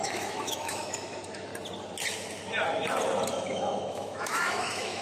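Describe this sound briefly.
Badminton rackets striking a shuttlecock during a doubles rally, short sharp hits at irregular intervals, ringing in a large echoing sports hall.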